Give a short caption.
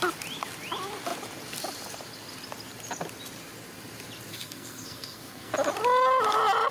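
Chickens clucking as they forage.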